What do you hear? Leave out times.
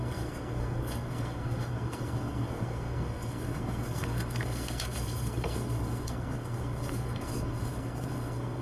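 Sparse rustles and light taps as paper scraps are handled and moved around, over a steady low hum.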